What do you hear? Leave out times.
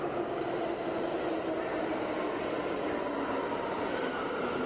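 Bombardier R179 subway train running into an underground station and slowing: a steady rumble of wheels on rails.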